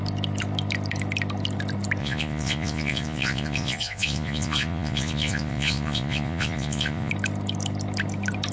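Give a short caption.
Aquarium air bubbler bubbling in a stream of small pops and plinks over the steady low hum of a vibrating fish tank filter.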